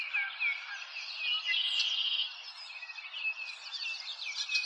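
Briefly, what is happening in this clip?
Many birds chirping and singing at once in a continuous chorus of short, overlapping calls, over a faint steady hiss.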